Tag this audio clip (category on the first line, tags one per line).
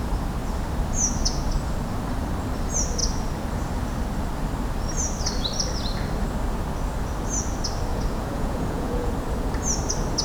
Soundscapes > Nature
data-to-sound
soundscape
modified-soundscape
phenological-recording
artistic-intervention
natural-soundscape
field-recording
raspberry-pi
sound-installation
Dendrophone
alice-holt-forest
nature
weather-data